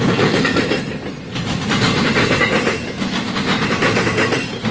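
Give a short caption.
Double-stack container freight train rolling past close by.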